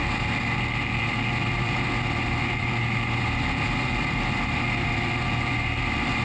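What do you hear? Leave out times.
SeaRey amphibian's pusher propeller engine running steadily in flight, a constant drone with rushing airflow noise over the microphone.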